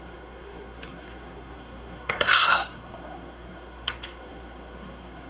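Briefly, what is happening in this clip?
A metal spoon scraping and tapping against a copper-coloured nonstick frying pan while scooping out shredded chicken and black beans. It makes scattered short clinks.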